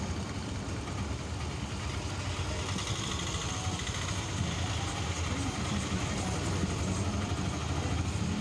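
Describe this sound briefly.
Tuk-tuk (auto-rickshaw) engine running steadily while under way, with road and wind noise.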